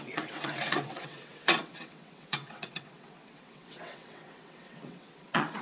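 Steel burner tubes of a gas steam boiler being worked loose and slid out of the burner tray, with scraping and a few sharp metallic clinks and knocks, the loudest near the end.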